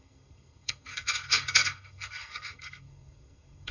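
Metal benchrest front rest being shifted into place on the shooting bench top: a quick run of scraping, clicking and rattling that starts about a second in and lasts about two seconds, with one more click near the end.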